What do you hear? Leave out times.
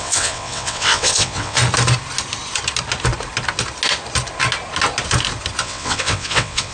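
Irregular clicks, taps and light knocks as a floppy disk drive's metal frame and its cable connectors are handled and seated into a computer's plastic case, in clusters with short pauses between.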